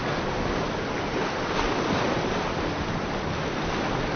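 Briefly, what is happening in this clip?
Surf from the nearby sea, a steady rush of noise, mixed with wind buffeting the microphone.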